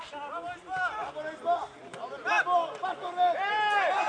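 Indistinct voices talking and calling out, with no clear words.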